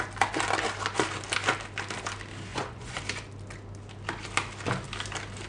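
Plastic courier mailer bag crinkling and crackling as it is handled and cut open with scissors. The crackling eases for a moment about three seconds in, then picks up again.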